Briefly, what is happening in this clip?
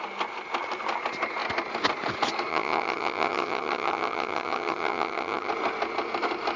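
Portable electric sewing machine stitching jute webbing onto fabric.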